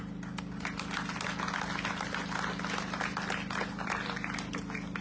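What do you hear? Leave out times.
Audience applauding.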